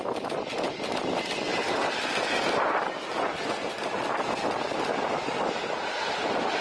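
Airbus A320 jet airliner landing and rolling out on the runway, its engines giving a loud, steady rushing noise mixed with gusty wind buffeting the microphone.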